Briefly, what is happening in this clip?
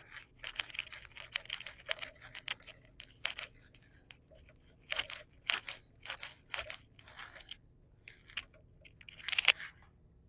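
Ratchet wrench clicking in short irregular runs, with metal taps and scrapes, as it works the terminal nuts on a diesel bus engine's glow plug relay.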